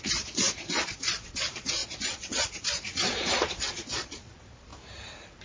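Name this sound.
spray bottle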